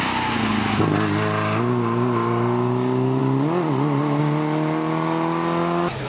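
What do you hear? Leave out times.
Historic rally car's engine driven hard: repeatedly revving up and dropping back through gear changes.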